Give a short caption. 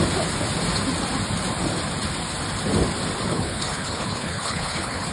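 Heavy rain pouring down in a dense steady hiss, with thunder rumbling low several times.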